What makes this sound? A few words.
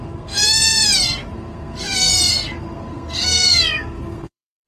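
cat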